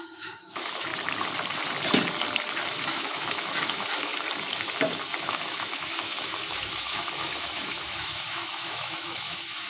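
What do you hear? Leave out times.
Hot oil sizzling steadily as a wheat-flour chiroti deep-fries in a metal kadai.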